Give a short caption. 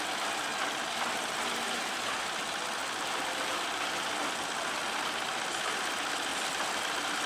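Steady drone of heavy engines running at idle, an even, unbroken mix of machinery noise with no distinct clanks or horns.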